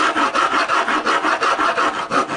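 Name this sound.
rasp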